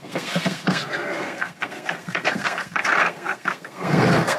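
Irregular knocks, clicks and scrapes of a 12 V compressor fridge being shifted and levelled on its adjustable feet in a cabinet space that is too tight for it.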